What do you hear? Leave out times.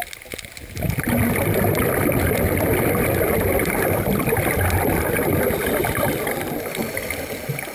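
Scuba diver exhaling through a regulator underwater.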